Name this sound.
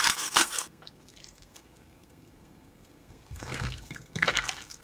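food cutting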